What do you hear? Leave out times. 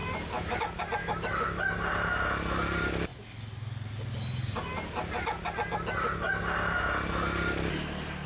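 Vietnamese hybrid roosters crowing.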